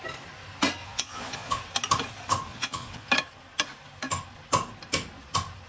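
A metal spoon stirring chicken pieces and chopped tomatoes in a metal pot, knocking and scraping against the pot's side about twice a second with a short metallic ring.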